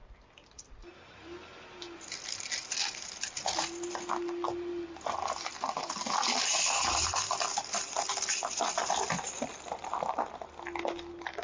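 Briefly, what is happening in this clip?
A car tyre rolling over and crushing small objects one after another: several sharp cracks and crunches, including a squashing burst as a bowl of water beads is flattened.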